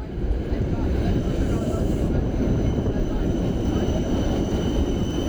Sound effects > Vehicles
Outdoor recording of a tram at the Helsinki Päärautatieasema tram stop. Captured with a OnePlus 8 Pro using the built‑in microphone.
vehicle, tram, rail